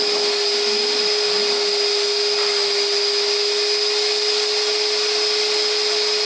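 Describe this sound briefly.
Numatic George GVE 370-2 wet-and-dry vacuum running steadily with a constant motor whine. Its wet pickup nozzle is sucking spilled water up out of a carpet, with a few brief sharper noises in the latter half.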